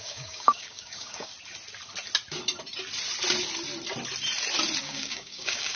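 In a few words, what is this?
water splashing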